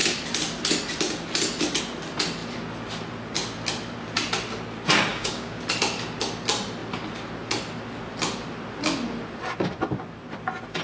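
Irregular sharp clicks and knocks, about two or three a second, from pulling the dented rear fender of a Triumph GT6 out with a ratchet strap.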